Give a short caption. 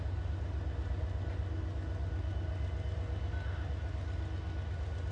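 A line of Norfolk Southern diesel-electric locomotives, GE Dash 9s at the head, passing slowly under power. Their engines make a loud, deep rumble that pulses rapidly, with a few brief high-pitched clicks from the running gear.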